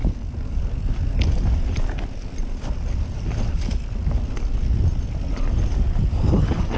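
Mountain bike descending a dirt trail at speed: wind buffeting the microphone over a steady low rumble of tyres on dirt and leaves, with scattered sharp clicks and rattles from the bike. The rushing noise swells near the end.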